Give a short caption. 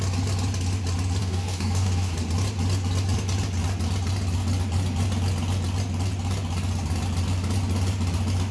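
Front-engine dragster's carbureted V8, with a tunnel-ram intake and twin carburetors, running at a steady, loud idle with no revving.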